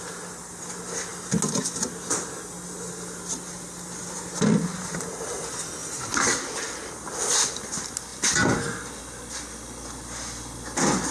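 Knocks and thumps from a dorm mini fridge being handled, its door and plastic interior bumping about six times, over a low steady hum that drops lower about eight and a half seconds in.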